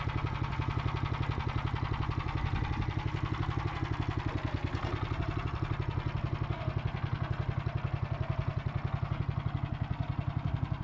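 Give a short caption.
Engine of a Motor Sich walk-behind tractor running steadily as it works a plot with a reversible plough hitched behind.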